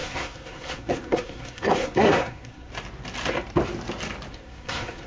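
Small plastic hardware bag crinkling and rustling in short spells as wall-mount screws are handled and sorted, loudest about one and a half seconds in.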